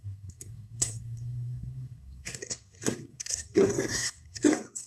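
Light metallic clicks and scrapes as a piston ring is worked into its groove on a VW Golf Mk1 1.8 piston by hand and with a knife blade, seating a ring that was not properly seated. One click comes about a second in, and a few sharper ones follow in the second half.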